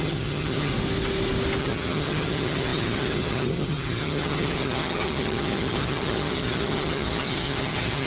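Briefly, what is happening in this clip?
Engine running steadily at one unchanging pitch, with a loud, even noise around it.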